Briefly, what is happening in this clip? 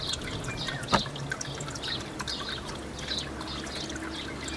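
Natural spring water trickling and dripping into a stone-lined pool.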